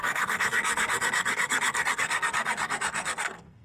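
Hand file rasping rapidly back and forth along the edge of a steel toka chopper blade, about eight strokes a second, putting an edge back on the dull blade. The filing stops briefly near the end, then starts again.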